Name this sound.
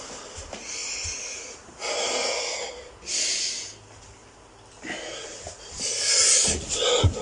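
breathing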